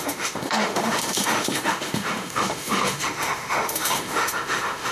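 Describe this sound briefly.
Two dogs play-fighting on carpet: scuffling and mouthing.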